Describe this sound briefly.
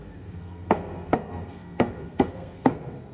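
Barista's gear knocked against the counter: about a dozen sharp, ringing knocks, mostly in pairs and quick clusters, over a steady low hum.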